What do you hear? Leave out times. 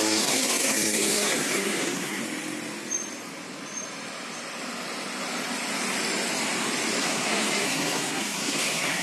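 Road traffic on a street, mostly motor scooters and cars passing.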